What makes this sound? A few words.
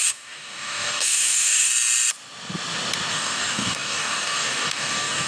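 Tesla coil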